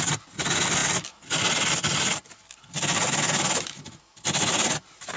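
Thin handsaw sawing through wooden dowel ends that stick up from the slats, cutting them off flush. The sawing comes in about five rasping spells of roughly a second each, with short pauses between them.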